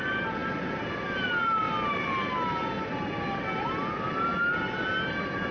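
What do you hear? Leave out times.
Emergency vehicle sirens as fire engines arrive. A loud siren wails slowly up and down.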